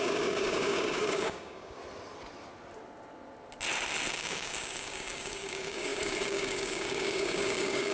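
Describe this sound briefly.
Stick-welding arc of an E6010 electrode running a root pass on steel pipe: a steady dense crackle.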